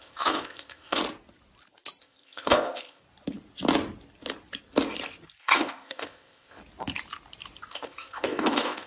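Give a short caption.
Close-miked biting and chewing of a hard, crunchy piece of food.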